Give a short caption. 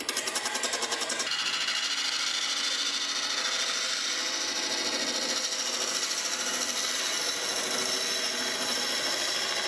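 Carbide negative-rake scraper cutting a spinning epoxy-resin bowl blank studded with hardwood cubes on a wood lathe.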